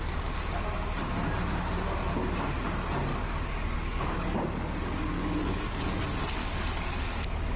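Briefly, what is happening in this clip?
Diesel engine of a slide-bed tow truck running steadily under load, driving the hydraulic winch that drags a derelict Ford tractor up the tilted deck.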